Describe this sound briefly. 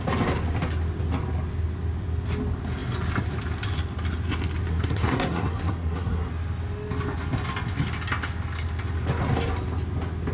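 Takeuchi mini excavator's diesel engine running steadily, with repeated clanks and rattles from the machine as it backfills and rough-grades the ditch.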